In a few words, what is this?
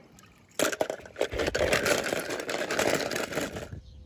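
toy cars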